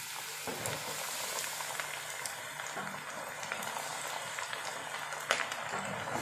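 Breadcrumb-coated chicken drumsticks deep-frying in foaming hot oil in a wok: a steady sizzle full of small crackles and pops, with one sharper pop about five and a half seconds in.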